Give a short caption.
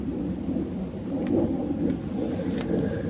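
Wind buffeting the microphone: a loud, gusting low rumble, with a few faint clicks over it.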